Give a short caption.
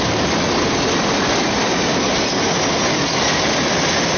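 Freight train cars rolling past, a steady rumble and clatter of steel wheels on the rails.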